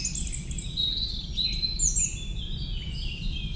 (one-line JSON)
{"title": "Montigny-le-Tilleul, Belgique - Birds in the forest", "date": "2018-06-03 08:45:00", "description": "European Robin solo.", "latitude": "50.37", "longitude": "4.35", "altitude": "203", "timezone": "Europe/Brussels"}